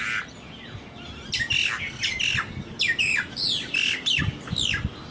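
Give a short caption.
Common myna calling.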